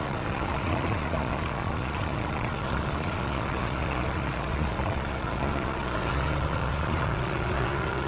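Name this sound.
truck engine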